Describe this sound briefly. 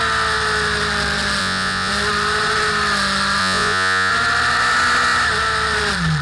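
Motorcycle engine heard on board at speed, its revs falling and dipping as the rider brakes and shifts down for a slow corner.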